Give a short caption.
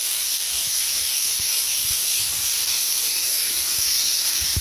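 Steady rushing of running water.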